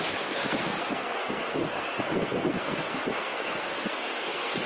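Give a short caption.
Shallow surf washing up a sandy beach in a steady, swelling and easing rush, mixed with wind buffeting the microphone.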